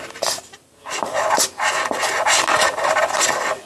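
A nearly empty plastic lotion bottle being squeezed and folded over in the hands to force the last lotion out, the plastic crinkling with a few sharp clicks.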